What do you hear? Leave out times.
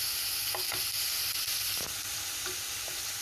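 Chopped onions sizzling in oil in a nonstick frying pan, browned to golden. A wooden spatula stirs them and knocks against the pan a few times.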